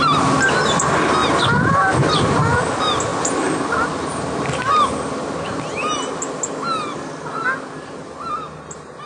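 Flock of estuary waterbirds calling, many short calls in quick succession over a steady background hum, fading out gradually to silence just before the end.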